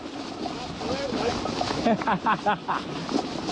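Steady rushing noise of a gravel bike rolling along a rough dirt track, with wind on the microphone. A man's voice talks briefly partway through.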